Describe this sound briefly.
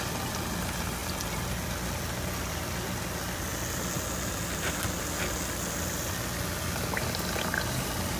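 Battered smelt deep-frying in a saucepan of hot oil: a faint, steady bubbling sizzle with a few small ticks scattered through it.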